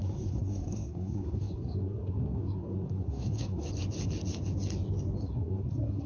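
Rustling and scraping in the grass as a knife cuts through a mushroom stem, over a steady low wind rumble on the microphone, with a few faint bird chirps.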